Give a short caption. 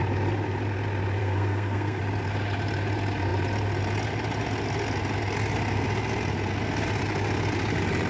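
Diesel tractor engines running steadily with a low, even hum.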